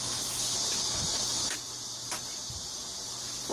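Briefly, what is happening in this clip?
Shindaiwa EB803 engine blower being pull-started over and over.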